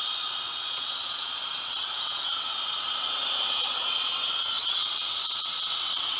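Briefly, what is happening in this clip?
Syma X5UW quadcopter's small coreless motors and propellers whining.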